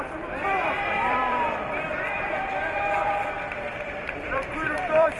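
Several voices shouting at once over the hall's background noise, calling out over one another, with a few short, louder shouts near the end.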